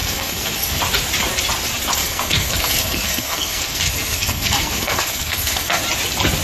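Hooves of a carriage horse, a Welsh pony crossed with a Standardbred, clip-clopping on a brick street in an irregular run of sharp clacks over a steady low rumble.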